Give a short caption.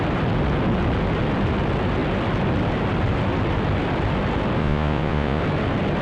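Loud, steady static hiss from an analog FPV video link's audio channel, the sign of a lost or very weak signal from the plane.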